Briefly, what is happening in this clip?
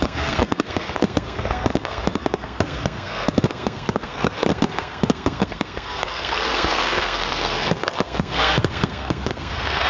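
Fireworks display.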